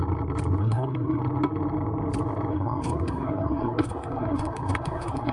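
Pulley carriage of a zip-line clay target running along the rope: a steady whirring hum with frequent sharp clicks and rattles.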